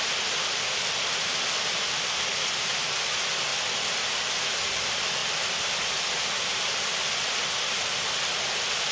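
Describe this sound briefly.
Heavy rain pouring down steadily in a thunderstorm.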